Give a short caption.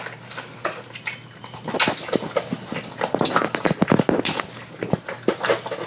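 Piglet eating wet mash from a plastic bowl.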